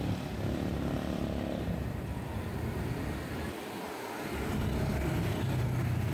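Street traffic: motor scooters and cars driving past with a steady engine drone. A scooter passing close makes it louder from about four and a half seconds in.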